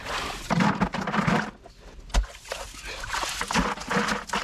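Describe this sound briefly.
Clamshell post-hole digger working wet pea gravel and muddy water: irregular crunching and scraping of stones, sloshing and thunks as the blades bite and the spoil is lifted out.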